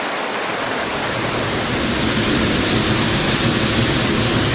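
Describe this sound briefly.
Steady rush of a waterfall at the head of a mountain stream, loud.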